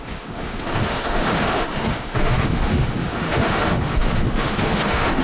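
Nylon shell of a goose-down sleeping bag rustling and swishing in irregular surges as it is stuffed by hand into its stuff sack.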